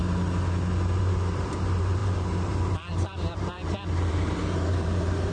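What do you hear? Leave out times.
Kubota rice combine harvester running steadily close by, its engine keeping one constant low hum with no change in speed.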